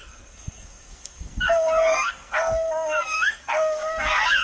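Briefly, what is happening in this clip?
Rabbit hounds giving tongue while running a rabbit: two short, high, rising yelps.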